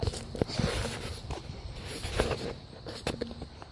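Handling noise from a handheld camera being carried along a sidewalk: irregular soft knocks and rustles, with footsteps.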